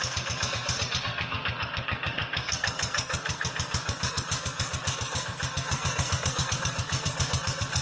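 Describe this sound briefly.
Single-cylinder diesel engine of a two-wheel hand tractor chugging steadily with a fast even beat while pulling a trailer loaded with sacks.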